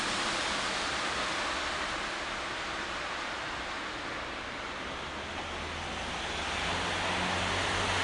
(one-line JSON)
{"title": "Favoriten, Wien, Österreich - underpass, main train station", "date": "2013-03-25 16:45:00", "description": "ambience of the underpass at the main train station - it´s used by car traffic, cyclists and pedestrians. You can also hear construction noise (the station is under construction) and the humming of the Gürtel-traffic\n- recorded with a zoom Q3", "latitude": "48.18", "longitude": "16.38", "altitude": "207", "timezone": "Europe/Vienna"}